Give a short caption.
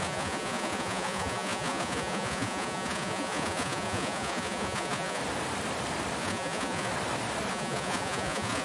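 Waterfall: a steady rush of falling water, even and unbroken throughout.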